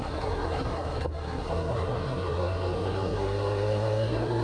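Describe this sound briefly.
BMW GS adventure motorcycle engine running under way, heard from the handlebars with wind and road noise.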